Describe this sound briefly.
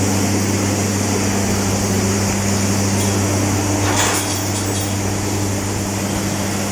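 Cow shower system running.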